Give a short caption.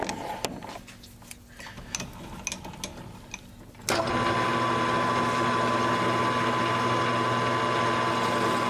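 A few metal clinks and knocks as the bolt blank is reset in the chuck.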